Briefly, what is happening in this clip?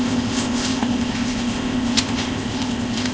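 Steady low electrical hum, with scattered soft squelches and small knocks as an oil-soaked felt journal pad is worked back and forth by gloved hands into a locomotive axle journal box.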